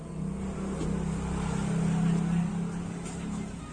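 A motor vehicle passing on the street, its engine hum growing louder to a peak about two seconds in and then fading away.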